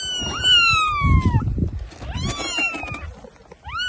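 Newborn kittens crying: high, thin mews that fall in pitch, two overlapping long ones at the start, a shorter one about two and a half seconds in and another near the end.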